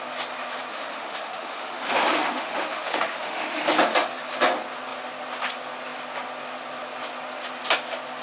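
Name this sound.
sheet metal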